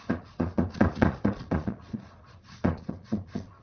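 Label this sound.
paintbrush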